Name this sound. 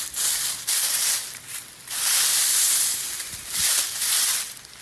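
grass rustle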